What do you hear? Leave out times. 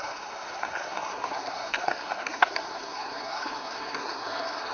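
Washing-machine collector (universal) motor driving a drill's reduction gearbox and chuck, switched on through a speed controller and running steadily with a mechanical gear noise.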